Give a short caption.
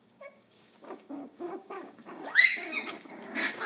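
Shiba Inu puppies play-fighting, growling in irregular bursts, with a few sharp, loud yips.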